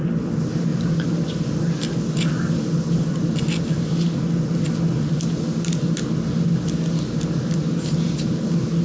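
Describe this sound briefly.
Scattered small clicks and taps of a screwdriver and screws working on a small FPV drone's frame, over a steady low hum.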